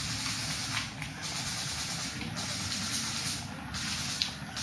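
Rustling of leaves and undergrowth in a run of bursts about a second long each, with a few faint clicks among them.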